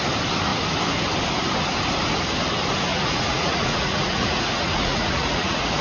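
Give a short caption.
The Acquafraggia waterfall.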